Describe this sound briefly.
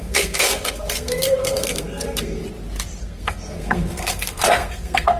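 A dry, split baobab fruit pod being handled and turned over on a plastic tray.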